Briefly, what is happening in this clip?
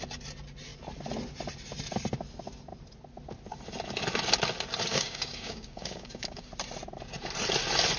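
Snips cutting through the tape and cardboard of a shipping box in a run of short sharp clicks.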